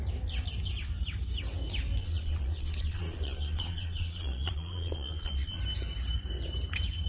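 Outdoor rural ambience: birds chirping in short repeated calls over a steady low rumble, with a thin high tone held steady through the second half.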